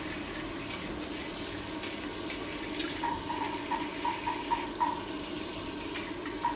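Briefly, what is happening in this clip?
Wok stir-frying.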